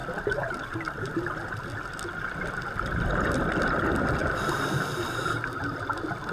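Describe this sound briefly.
Scuba breathing through a regulator under water.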